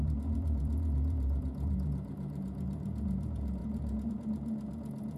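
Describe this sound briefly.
Domestic sewing machine running during free-motion quilting, the needle stitching continuously through the quilt. Its hum rises and falls in speed, easing off briefly a few times.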